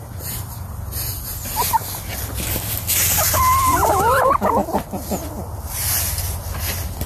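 Chickens clucking while foraging. About two and a half seconds in there is a sudden rustle of flapping wings, then a flurry of several overlapping squawks and clucks lasting about a second and a half.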